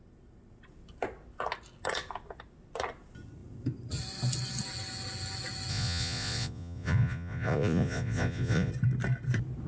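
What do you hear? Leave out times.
Kitchen handling sounds: several sharp clicks and taps.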